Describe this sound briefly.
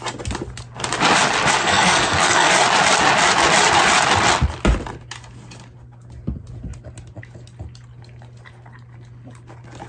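Dry dog kibble pouring from bags into a plastic storage bin: a rattling rush of pellets in several pours.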